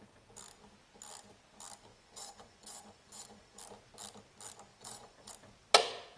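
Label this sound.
ratchet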